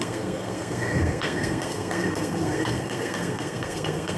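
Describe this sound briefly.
A spoon stirring milk into milk powder in a small glass bowl.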